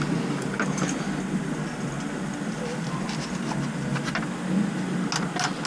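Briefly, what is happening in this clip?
Small clicks and taps of multimeter probes being handled and touched to LiFePO4 battery cell terminals while cell voltages are checked. The clicks are scattered.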